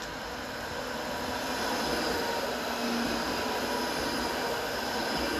Sound effects > Vehicles
tram-samsung-10
Recording of a tram (Skoda ForCity Smart Artic X34) near a roundabout in Hervanta, Tampere, Finland. Recorded with a Samsung Galaxy S21.
outside, tram, tramway, vehicle